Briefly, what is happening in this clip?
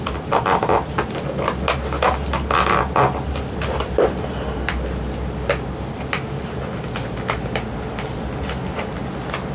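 Scattered clicks, crinkles and rustles of a CD's plastic packaging being handled and picked at to get the wrapping off, with a few sharper clicks among them. A faint low hum comes and goes underneath.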